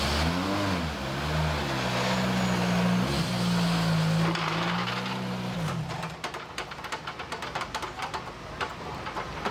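Škoda Fabia rally car's turbocharged four-cylinder engine idling with a few short throttle blips, then switched off about five and a half seconds in. After that, a run of sharp clicks and knocks as a trolley jack is worked under the front of the car.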